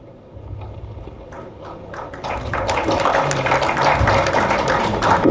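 Audience clapping, starting faintly about half a second in and growing louder over the next few seconds.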